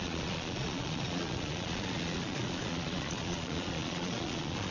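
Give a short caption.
Steady whirring of machines in a small workshop, with a few light clicks as plastic USB charger shells are handled and loaded into a benchtop automatic taping machine.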